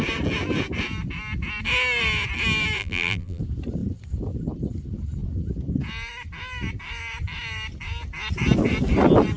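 Snow geese calling: many overlapping high honks, in a long spell at first and a shorter one about two-thirds of the way in.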